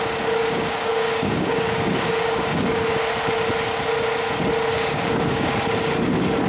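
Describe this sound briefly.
KiHa 40 diesel railcar's engine revving up as it pulls away from a stop, with heavy surges of rumble.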